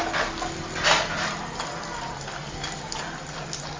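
Dried turkey berries (sundakkai vathal) sizzling as they fry in hot oil in a stainless-steel kadai, with a metal spatula scraping and stirring them; the loudest scrape comes about a second in.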